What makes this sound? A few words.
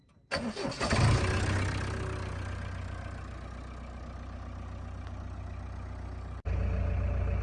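backhoe engine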